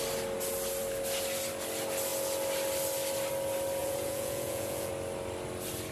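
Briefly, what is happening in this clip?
A steady engine or motor hum held at a constant speed.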